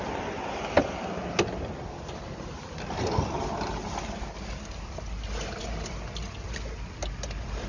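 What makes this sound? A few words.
car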